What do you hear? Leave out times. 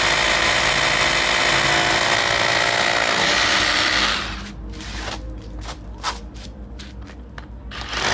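Makita 12V brushless rotary hammer drilling into stony concrete.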